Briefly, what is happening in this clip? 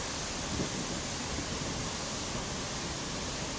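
Water from a small dam release cascading down a gate face and splashing into the river below: a steady rush.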